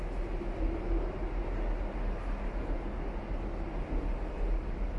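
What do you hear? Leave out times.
Steady rumble and hiss inside a Shanghai Metro Line 10 car as the train runs, the deep rumble the strongest part, with no breaks or sudden events.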